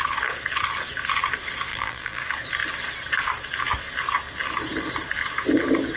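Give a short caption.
A dog chewing on a whole rabbit carcass: irregular clicks and crackles of eating.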